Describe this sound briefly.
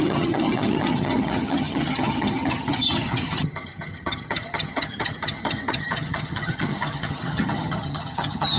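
Eicher 242 tractor's diesel engine running as it pulls a trolley, with a fast, even firing rhythm.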